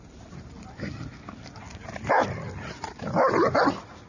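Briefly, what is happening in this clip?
Dogs barking in play, in short bursts.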